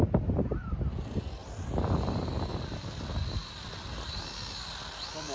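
Small toy quadcopter's motors and propellers running on the grass without lifting off. They make a thin high whine over a whirring hiss, and the whine wavers up and down in pitch in the second half.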